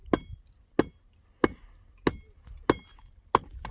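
Metal hammer striking concrete blocks in steady, even blows, about one and a half a second, each knock followed by a short metallic ring.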